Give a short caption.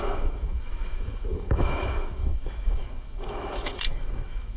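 An airsoft Glock pistol being reloaded, with two sharp clicks.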